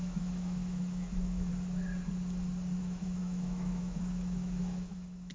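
Air conditioner noise in a home vocal recording, played back on its own: a steady low hum. It is the part of the AC rumble lying slightly above a hundred hertz, left after a high-pass filter has removed the deeper rumble.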